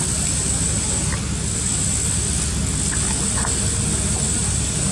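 Steady outdoor background noise: a continuous low rumble under an even high hiss, with a few faint clicks about halfway through.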